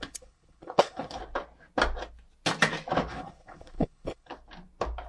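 Pink plastic doors of a toy kitchen sink cabinet being popped off their hinges and handled, a scattered series of sharp plastic clicks and knocks.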